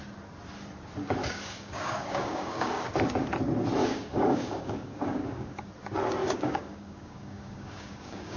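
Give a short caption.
Irregular knocks, clicks and rattles of objects being handled and moved on a table, with a steady low hum underneath.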